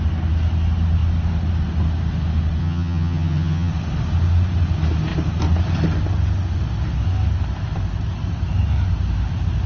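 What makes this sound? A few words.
off-road vehicle engine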